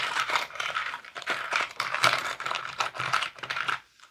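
Small metal zodiac coins clinking and rattling together as fingers rummage through them in a small box, thinning to a few separate clicks near the end.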